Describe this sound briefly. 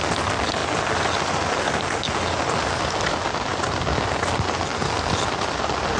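Steady rain hissing, with irregular sharp ticks of drops striking the umbrella held just above the phone.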